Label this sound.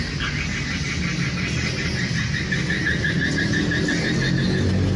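bird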